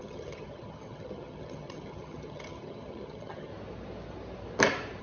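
A knife set down on a wooden tabletop: one sharp clack about four and a half seconds in, with a smaller knock near the end and a few light handling clicks over a faint steady room hum.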